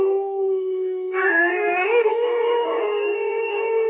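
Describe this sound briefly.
Rhodesian Ridgeback howling: long drawn-out howls that waver and slide in pitch.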